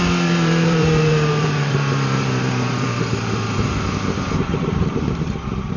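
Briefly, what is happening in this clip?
Stock Mini Cooper S's turbocharged four-cylinder engine and twin centre exhaust, stationary, given repeated short, sharp throttle blips. Each one rises quickly in pitch and drops straight back to idle, some coming in quick clusters.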